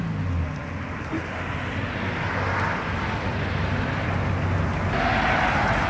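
Cars rolling slowly out of a parking-lot exit: a low engine hum under a growing hiss of traffic. About five seconds in, the sound changes abruptly to a louder, hissier mix of engine and road noise.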